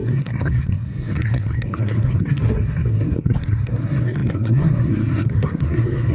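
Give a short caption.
Underwater ambience picked up by a camera on a coral reef.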